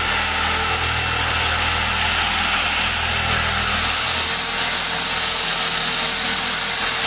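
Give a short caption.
Electric dual-action polisher (LC Power Tools) running steadily, its pad spinning against a car's painted bumper during machine polishing to remove sinkage texture: a constant motor hum and whine.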